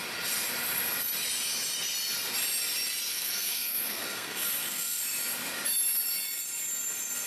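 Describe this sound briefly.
Freight cars of a passing train rolling by, their wheels squealing in steady high-pitched tones over a continuous rumble and clatter of wheels on rail.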